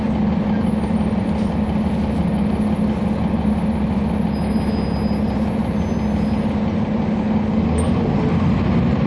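Cummins ISL9 diesel engine of a NABI 40-SFW transit bus, heard from inside the bus, running with a steady drone that grows a little louder near the end.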